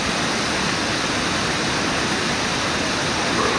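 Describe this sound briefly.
Steady rush of Brooks Falls, water pouring over the falls and through the river rapids, at an unchanging level. A few brief faint sounds stand out now and then.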